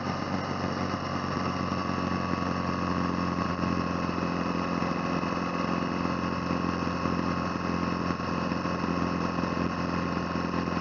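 Motorcycle engine running steadily at cruising speed, heard from on the bike, with wind and road noise over it; its pitch sinks slightly as the bike eases off.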